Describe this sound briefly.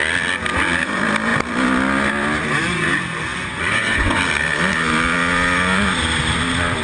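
Honda 250R dirt bike engine heard from on board, revving up and falling back again and again as the rider throttles and shifts through the turns and climbs of a motocross track.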